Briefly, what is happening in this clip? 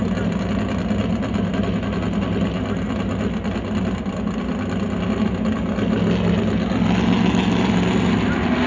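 Race car engines at speed.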